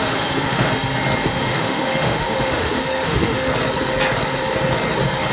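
Electric hand mixer running steadily, its beaters whisking spinach cake batter in a glass bowl.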